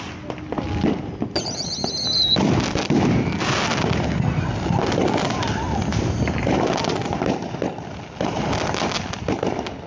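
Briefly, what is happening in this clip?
Fireworks going off in a rapid series of sharp bangs and crackles.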